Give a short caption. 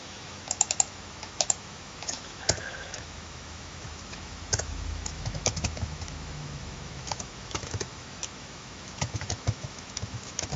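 Computer keyboard typing: faint, irregular keystrokes in short runs with brief pauses between.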